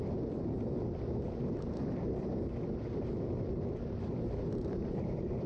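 Wind rushing over the microphone of a motorcycle travelling at about 80–87 km/h, with a steady drone of engine and road noise underneath.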